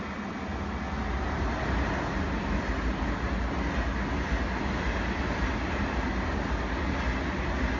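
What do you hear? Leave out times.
Refurbished resistance-control Seoul Metro Line 1 electric train standing at the platform, its rooftop air conditioners and onboard machinery giving a steady hum with a fixed pitch.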